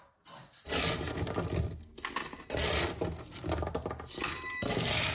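Gritty scraping and crunching of broken brick and tile rubble, in several long strokes that start about half a second in.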